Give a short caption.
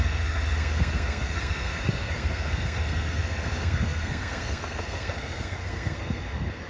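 Amtrak passenger train passing behind a GE Genesis diesel locomotive.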